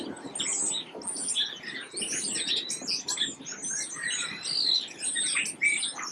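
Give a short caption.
A flock of house sparrows chirping, many short overlapping chirps with no break.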